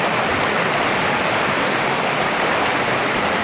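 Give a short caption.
Shallow river rushing steadily over rocks and stones in a riffle.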